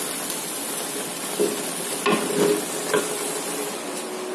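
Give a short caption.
Spinach frying in a pan, with a wooden spoon knocking and scraping against the pan as it is stirred.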